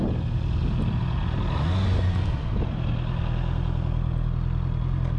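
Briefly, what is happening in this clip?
Honda CB650R's inline-four engine running at low road speed, a steady engine tone under wind noise on the helmet microphone.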